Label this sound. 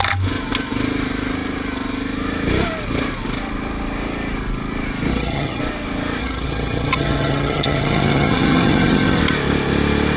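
ATV engine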